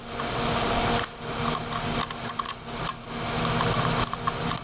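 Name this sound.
electric arc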